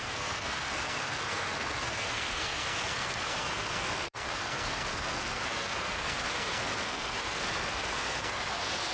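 River water rushing over a low weir, heard up close as a steady, even rush, with a momentary break in the sound about halfway through.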